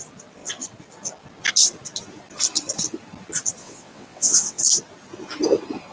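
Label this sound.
spoon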